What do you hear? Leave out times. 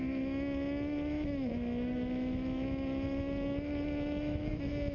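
Honda CRX race car engine heard from on board at full effort on a track, its pitch repeatedly climbing under acceleration and falling away through gear changes and braking.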